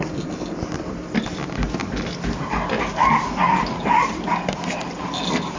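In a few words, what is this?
puppy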